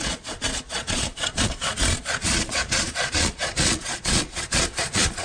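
A carrot being grated by hand on a four-sided box grater, rubbed up and down across its metal blades in quick, regular strokes.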